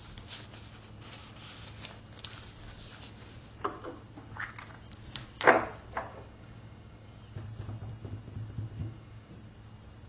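Paper rustling as the album is handled, then a few clinks of a porcelain seal-paste jar and its lid, the loudest about five and a half seconds in. Soft, quick dabbing follows as the seal stone is inked in the red paste.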